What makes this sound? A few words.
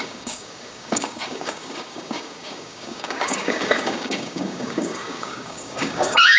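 dog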